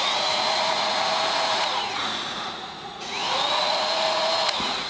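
Handheld hair dryer blowing, switched on twice with about a second's pause between. Each time the motor's whine rises as it spins up, holds steady over the rush of air, then falls away as it winds down.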